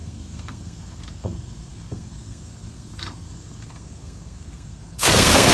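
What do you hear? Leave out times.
Short, loud hiss of refrigerant escaping as a wireless pressure probe is threaded onto the suction service port of a Carrier rooftop AC unit, cutting off suddenly. Under it is a steady low hum from the running unit and a few small clicks of the fitting.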